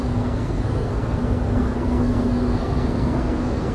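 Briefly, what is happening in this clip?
EF65 electric locomotive pulling a train out past at low speed.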